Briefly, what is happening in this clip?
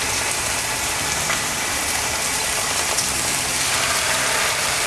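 Beef cheeks searing in a hot frying pan of butter and oil: a few clicks and knocks as the meat goes in.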